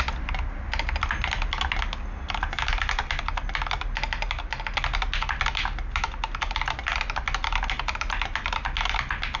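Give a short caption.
Fast typing on an Idobao ID80 mechanical keyboard with Zeal Turquoise Tealio 65g linear switches, lubed with Krytox 205g0, under SA-profile ABS keycaps: a dense, continuous stream of keystroke clacks.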